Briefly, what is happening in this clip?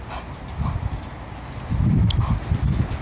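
A dog making faint whines.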